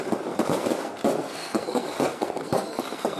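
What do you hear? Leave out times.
A fireworks display going off overhead: a dense, continuous barrage of bangs and crackling from bursting aerial shells. Runs of short falling whistles come through several times.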